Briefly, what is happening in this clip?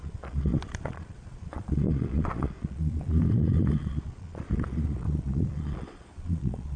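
Wind buffeting the camera's microphone.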